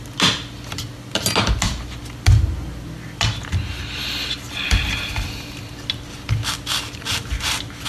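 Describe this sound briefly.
A MacBook Pro logic board and its cables being handled and fitted back into the laptop's aluminium case: scattered light clicks and taps, a few sharper knocks.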